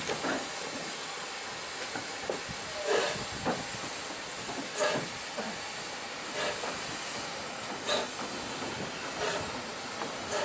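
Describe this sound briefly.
Steam locomotive (GWR 5700-class pannier tank 5786) hissing steadily with steam as it hauls a goods train slowly past.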